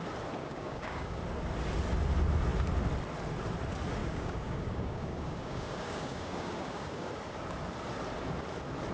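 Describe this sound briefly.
Wind buffeting the microphone over the steady rush of a departing car ferry's engines and churning harbour water.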